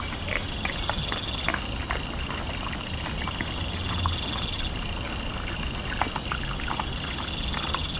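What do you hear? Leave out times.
Night insects chirping in high, regularly repeating bursts, with faint scattered clicks and rustles underneath.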